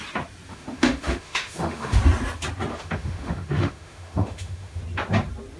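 Irregular knocks and clicks with a few dull low thumps, the sound of handling and moving about inside a small yacht cabin.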